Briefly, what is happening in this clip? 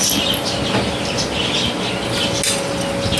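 Manual meat slicer being handled and tilted on a table: light clicks and knocks of its metal and acrylic base.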